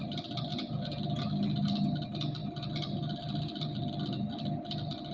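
Karl Fischer titrator and its magnetic stirrer running during a titration: a steady hum with a light, fast, irregular rattling ticking over it.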